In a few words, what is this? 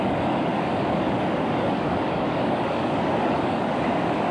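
ocean surf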